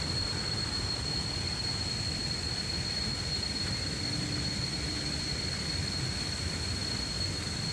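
Steady rushing background noise with a constant high-pitched whine over it.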